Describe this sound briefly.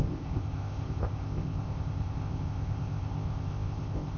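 Steady engine and road noise of a vehicle driving along, heard from on board.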